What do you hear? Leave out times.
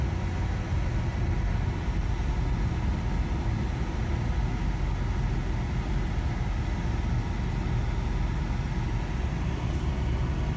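Engine and road noise heard inside a moving car's cabin: a steady low hum.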